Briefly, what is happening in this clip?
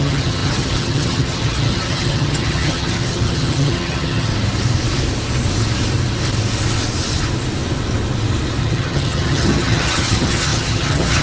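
Soy-sauce braising liquid boiling hard in a frying pan around pork belly, a steady sizzle and bubbling as the sauce reduces to a glaze over high heat, with a few light knocks of chopsticks turning the meat.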